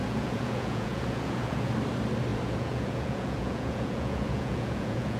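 Commercial drying equipment running: red centrifugal air movers and a dehumidifier blowing a steady, dense rush of air with a low hum, set up to dry out water damage.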